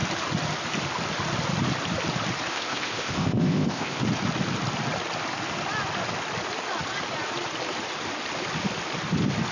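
Small snowmelt stream running over rocks, a steady rush of water, with a low gust of wind on the microphone about three seconds in.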